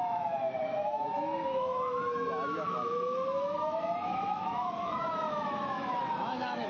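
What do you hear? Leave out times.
Several vehicle sirens wailing together, each rising and falling slowly and out of step with the others, as from a convoy of emergency vehicles.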